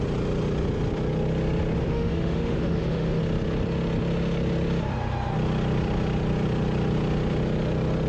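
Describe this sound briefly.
Sodi RT-8 rental kart's engine running hard onboard at racing speed.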